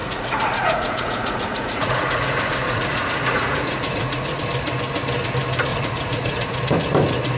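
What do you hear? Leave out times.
Metal-spinning lathe running with a steady hum while a hand-levered spinning tool presses and rubs against a copper disc turning on a steel chuck, forming it into a small bowl with a bead.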